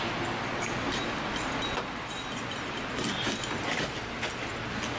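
Keys on a key ring jangling and clinking now and then as a person walks, over a steady low hum.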